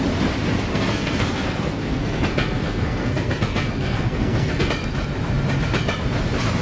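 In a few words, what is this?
freight train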